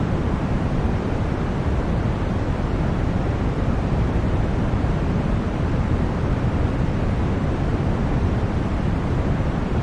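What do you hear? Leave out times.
Steady white-noise masking sound for tinnitus relief: an even, unchanging rushing hiss, fuller in the lows than the highs.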